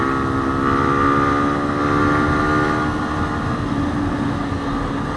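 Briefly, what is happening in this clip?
Yamaha Sniper 150's single-cylinder four-stroke engine revving up under acceleration.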